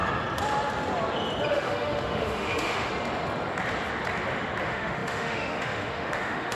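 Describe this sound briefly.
Sports hall with several badminton games going: sharp racket hits on shuttlecocks at irregular intervals over steady background chatter.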